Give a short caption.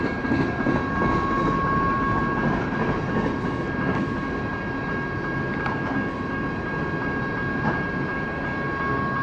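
Coal cars of a freight train rolling past: a steady rumble of steel wheels on rail with clickety-clack over the joints, and steady high-pitched tones running over it.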